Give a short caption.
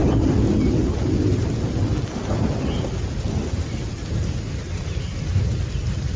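Thunder rumbling over steady rain.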